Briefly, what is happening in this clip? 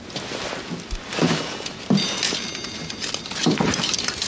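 Scattered light knocks and clicks.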